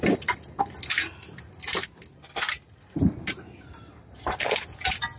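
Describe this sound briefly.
Hand tools clanking and clicking against metal on an engine slung from a hoist chain, in irregular sharp knocks and clatter, as the engine is worked loose for removal.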